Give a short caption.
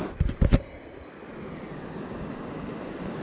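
Surf washing and breaking over a rocky reef flat, with wind buffeting the microphone.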